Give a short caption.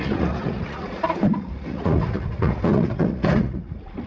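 Wind buffeting the microphone and sea water lapping against a small boat's hull as it drifts.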